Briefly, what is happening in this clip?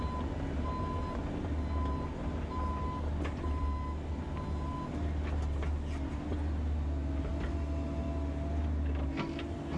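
Bobcat E45 mini excavator working, heard from its cab: the diesel engine runs steadily under load with a wavering hydraulic whine, and the bucket knocks now and then against rock.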